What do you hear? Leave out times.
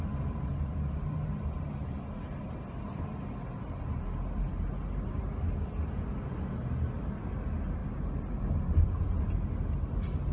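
Car driving slowly through city streets: a steady low engine and road rumble.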